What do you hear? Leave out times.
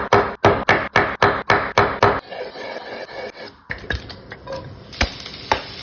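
Kitchen prep sounds.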